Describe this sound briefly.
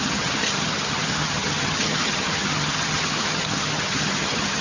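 Running water of a mountain stream, a steady rush.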